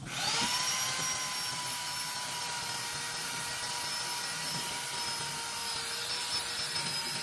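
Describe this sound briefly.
A handheld electric power tool working wood, its motor running with a high whine. It winds down with falling pitch early on.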